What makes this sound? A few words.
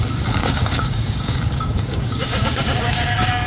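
goat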